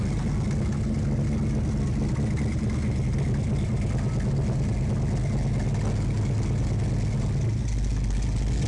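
Big-motor V8 in a Pontiac Trans Am idling loudly and steadily through its dual exhaust, with a deep rumble.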